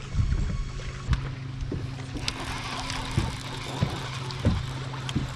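Water lapping against a fishing boat's hull, with a steady low hum, occasional soft knocks and wind on the microphone.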